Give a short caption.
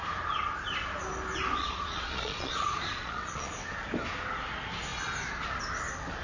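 Crows cawing over and over, with small birds chirping and twittering at a higher pitch.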